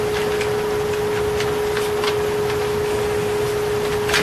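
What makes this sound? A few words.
keyboard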